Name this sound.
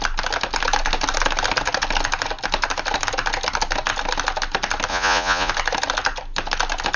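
computer keyboard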